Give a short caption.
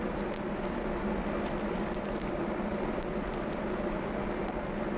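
Salt sprinkled by hand onto raw salmon pieces in a metal baking tray: scattered light ticks and pattering, over a steady background hum.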